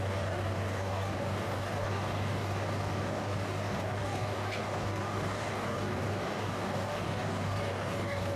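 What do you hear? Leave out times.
Farm tractor engine running steadily at constant speed, heard from the operator's seat. A deep, even drone carries a steady whine above it.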